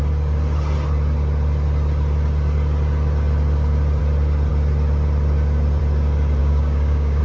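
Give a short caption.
Scania 112 truck's six-cylinder diesel engine pulling steadily under a heavy load of about 44 tonnes, heard from inside the cab and held at about 1,500 rpm to help it cool as its temperature rises. The engine note grows slowly louder.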